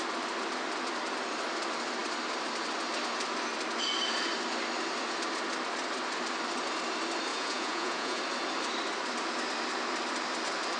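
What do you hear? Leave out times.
Stick-welding arc burning steadily with a continuous crackling sizzle as an Excalibur electrode is run along the joint.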